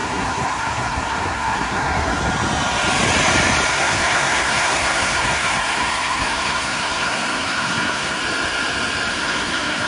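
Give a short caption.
Cooling fans of a Dell Compellent SCV2020 storage array running with a steady whir.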